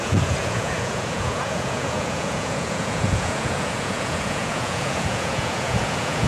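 Shallow river rushing over a stony riffle: a steady hiss of running water. Wind knocks on the microphone a few times as short low thumps.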